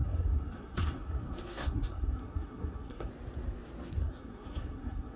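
Rumble and handling noise from a hand-held phone being moved about a small room, over a steady low hum, with a few sharp knocks or clicks, the loudest about half a second in.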